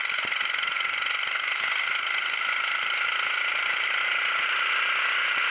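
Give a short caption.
Racing kart engine running hard at speed, with wind rush and chassis rattle.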